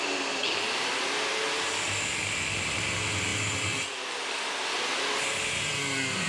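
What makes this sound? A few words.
angle grinder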